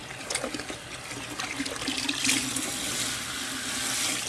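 Water running steadily into a bucket as it is filled, growing louder over the first couple of seconds.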